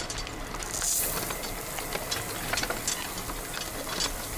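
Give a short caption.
An engine idles with a rapid, irregular rattle of clicks.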